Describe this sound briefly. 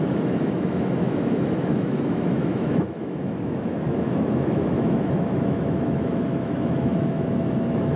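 Steady cabin roar inside an Embraer ERJ 145 on approach: airflow and its rear-mounted Rolls-Royce AE 3007 turbofans heard through the fuselage, with a faint steady whine coming and going.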